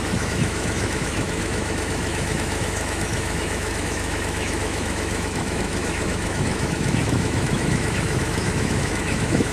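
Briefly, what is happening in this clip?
Farm tractor engine running steadily as the tractor drives along a dirt track, with a few short knocks and rattles from the bumps.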